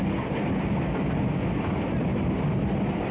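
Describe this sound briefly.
Loud, steady din of a large, dense crowd, a rumbling wash of many voices and movement without distinct words.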